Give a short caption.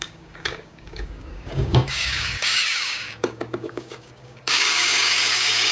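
Cordless electric screwdriver driving in the screws that close a pedestrian call button's housing: a short burst.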